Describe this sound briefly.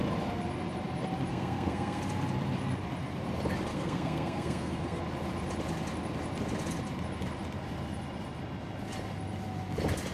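Inside a NABI 40-SFW transit bus.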